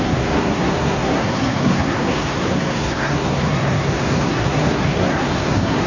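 FlowRider sheet-wave machine: a thin sheet of pumped water rushing steadily up the padded riding surface, a loud even roar of water.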